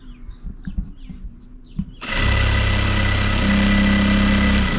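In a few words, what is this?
sewing machine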